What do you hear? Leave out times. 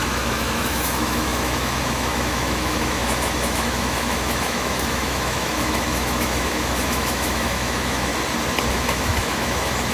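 Steady low room hum and hiss, like a fan or air conditioner.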